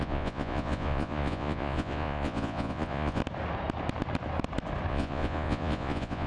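Aerial firework shells bursting in rapid succession: a dense barrage of sharp bangs, several a second, with no pause between them.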